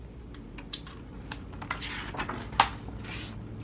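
Pages of a hardcover picture book being handled and turned: a series of light clicks and taps with a few short paper rustles.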